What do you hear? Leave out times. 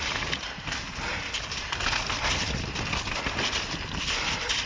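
Mountain bike descending a rough dirt trail at speed: steady wind rush over the camera microphone, with tyres rolling on dirt and frequent knocks and rattles as the bike hits roots and bumps.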